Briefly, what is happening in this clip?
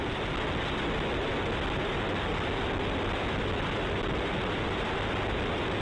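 Ford Focus driving at speed, heard through a dashcam microphone: a steady, loud mix of road, engine and wind noise, unchanging throughout.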